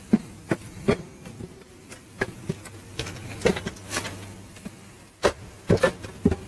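Scattered knocks and clicks of a portable pellet grill being turned around and shifted on a table, with the rustle of plastic wrapping. The sharpest knocks come about a second in and again near the end.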